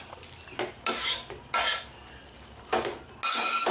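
A spatula scraping cooked cabbage-and-prawn curry out of a kadai into a steel bowl. It makes a string of separate metal-on-metal scrapes, and the last, about three and a half seconds in, is the loudest, with a ringing metallic edge.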